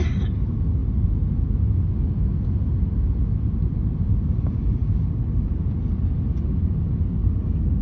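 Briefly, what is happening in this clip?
Steady low rumble of an airliner's jet engines and rushing air, heard from inside the passenger cabin in flight.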